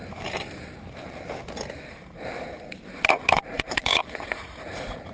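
Mountain bike rolling over a forest dirt trail with a low rumbling background. About three seconds in comes a quick run of about six loud, sharp clattering knocks within a second as the bike and its camera mount jolt.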